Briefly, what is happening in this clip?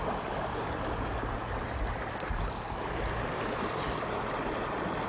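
Steady rush of creek water running over a shallow riffle, with a low wind rumble on the microphone underneath.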